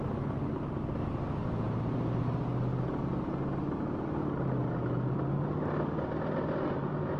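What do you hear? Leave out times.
Heavy military diesel engines of a column of armored vehicles driving past, their note rising and falling as they change speed.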